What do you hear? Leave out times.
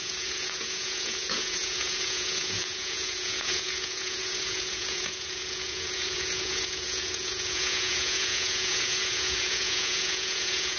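Chicken sisig sizzling on a hot cast-iron sizzling plate, a steady hiss.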